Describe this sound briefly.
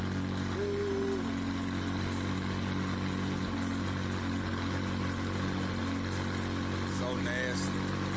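McLaren Senna's twin-turbo V8 idling steadily after start-up, a deep, even running sound.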